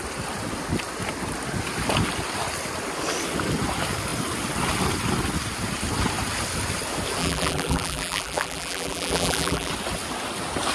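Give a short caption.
A shallow mountain creek running over rocks, a steady rushing hiss, with wind buffeting the microphone.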